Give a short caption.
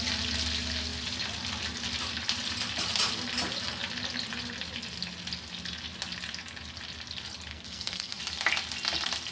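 Tempering of dried red chillies, cumin, mustard seeds and curry leaves sizzling and crackling in hot oil in a kadai.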